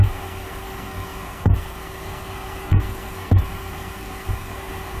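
A few dull knocks at uneven intervals, the last two close together, over a steady faint hum.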